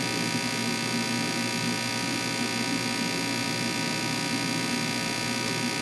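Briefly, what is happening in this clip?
Steady electrical hum and hiss, unchanging throughout, with no distinct chewing or other events standing out.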